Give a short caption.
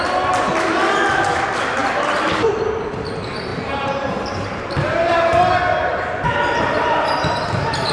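Basketball game sound on a gym floor: a ball bouncing on the hardwood, with players' indistinct voices and shouts carrying in the hall.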